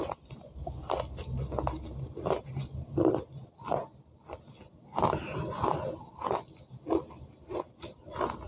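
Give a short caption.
A person chewing and crunching wet clay pot pieces, mouth-close.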